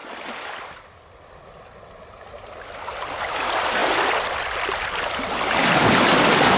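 Ocean waves washing in: a soft swell near the start, then two larger swells of surf rising and falling, the loudest near the end.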